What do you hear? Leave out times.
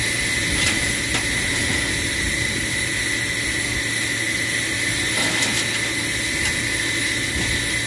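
Flatbed tow truck's engine idling steadily, with a steady high tone over it and a few faint clinks as the tow chains are hooked to the car.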